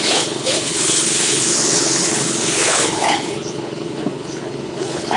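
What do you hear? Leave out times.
Steady drone of a small engine, the motorized rice thresher that separates grain from the cut stalks, running under the dry rustle of cut rice stalks being handled and laid on a woven plastic sack.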